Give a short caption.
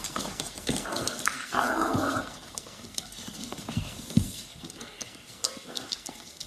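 Vizsla puppies' claws clicking and scrabbling on a hardwood floor as they run and play.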